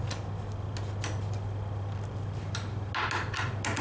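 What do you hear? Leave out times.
Allen key clinking against the handlebar riser and bolt head as the riser bolt is run in by hand: a few faint clicks.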